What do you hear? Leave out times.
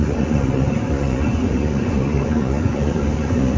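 Trane XE80 gas furnace running in heat, its blower pushing air through the supply plenum as a steady rush of air with a low hum.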